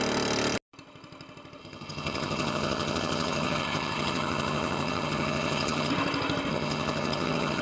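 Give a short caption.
Single-cylinder Honda-clone longtail mud motor with an SPS exhaust header, running at full throttle.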